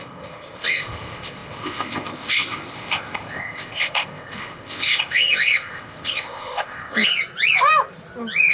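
Pet parrots chirping and squawking in short, arching calls, more densely in the second half, with sharp clicks scattered between them.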